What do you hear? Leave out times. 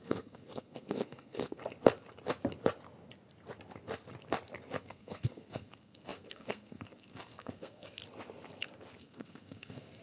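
Close-up chewing and biting of food eaten by hand, with crunchy bites and wet mouth clicks throughout.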